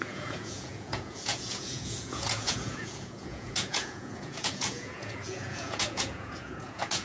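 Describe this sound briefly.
Orange-handled scissors snipping slits into folded paper.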